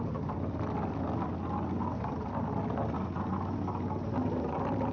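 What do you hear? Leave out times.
Small DC motor of a homemade bottle-cap toy three-wheeler whirring steadily as it drives and drifts across a wooden tabletop.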